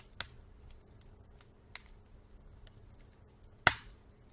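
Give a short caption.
Wood logs burning in an open fireplace, crackling with sharp, irregular pops, a few much louder than the rest, over a faint low rumble.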